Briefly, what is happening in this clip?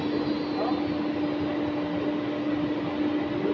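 Multi-spindle CNC router with dust extraction running while carving a wooden door panel: a steady spindle whine over machine and airflow noise.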